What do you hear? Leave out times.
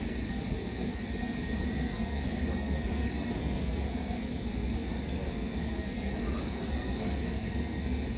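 Steady cabin noise inside a Tohoku Shinkansen train running at high speed: a constant low rumble of wheels on rail and rushing air, with a faint, steady high whine.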